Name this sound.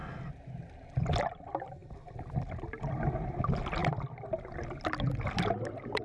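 scuba bubbles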